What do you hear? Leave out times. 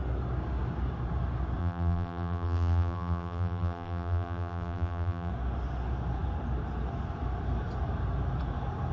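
Steady running noise heard inside an Airport Railroad all-stop commuter train at speed: a low rumble of wheels on rail, with a few faint ticks.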